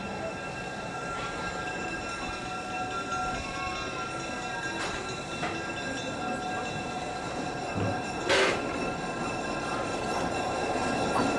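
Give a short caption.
EMD GP7 diesel locomotive's two-stroke engine passing close by on the next track, heard from a moving train.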